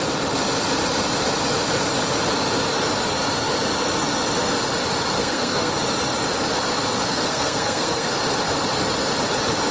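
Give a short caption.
A 500,000 BTU gas torch blasting at full output, a loud, steady rush as its flame melts a Zamak-3 zinc alloy padlock.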